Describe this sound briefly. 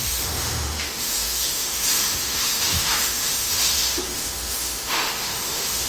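Water spraying steadily from a garden hose onto a horse being washed down, with a few dull knocks along the way.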